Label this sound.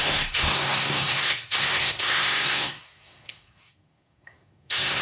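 aerosol spray can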